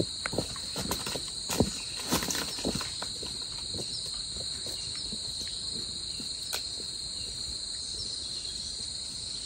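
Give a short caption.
Insects chirring in a steady high drone.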